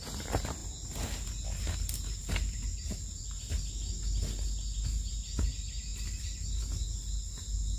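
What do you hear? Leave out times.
Several insects trilling steadily at high pitch, one with a fast pulsing rhythm, over scattered light snaps and rustles of vegetation.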